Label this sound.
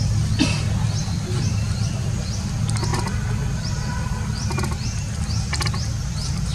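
chirping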